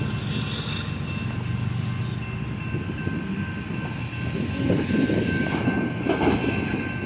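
Diesel freight train approaching a railroad grade crossing, a steady low rumble, with the crossing signal bells ringing as a thin steady tone. A couple of thumps come near the end.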